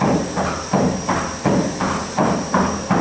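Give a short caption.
A horse's hooves striking a moving treadmill belt at the trot.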